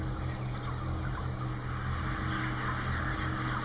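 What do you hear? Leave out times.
Dense flock noise of crowded broiler chickens, a constant mass of small calls and cheeps, over a steady low pulsing drone.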